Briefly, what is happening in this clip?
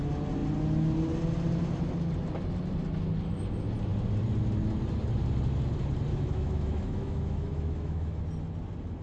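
A car engine accelerating: its pitch climbs and drops back several times, as through gear changes.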